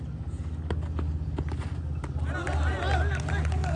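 Outdoor cricket-ground sound during a delivery: a steady low hum with a few sharp knocks. Excited voices rise from about two and a half seconds in.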